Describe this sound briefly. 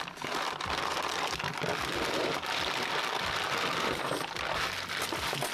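Plastic coin bag crinkling continuously as it is cut open with scissors and pulled apart, with small plastic bags of 50p coins shifting and clicking as they are tipped out onto the mat.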